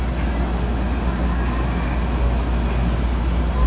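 Steady low rumble and hum of background room noise picked up by a phone microphone, with no distinct events.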